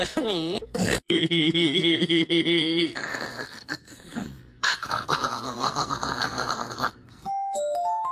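Brief laughter at the start. Then a held, wobbling pitched sound and a stretch of hiss, and near the end a light tinkling tune of bell-like notes begins.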